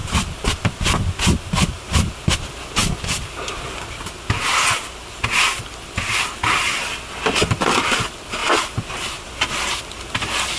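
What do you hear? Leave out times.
A hand brush sweeping a plywood van floor in short, irregular scratchy strokes.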